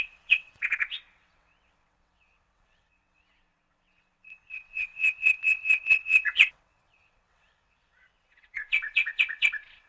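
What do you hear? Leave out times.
A bird chirping in three short bursts of quick repeated notes.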